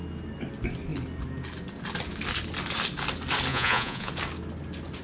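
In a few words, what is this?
card pack wrapper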